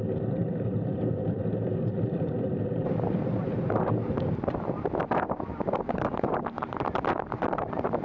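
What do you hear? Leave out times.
Wind rushing over the microphone of a camera on a moving road bike.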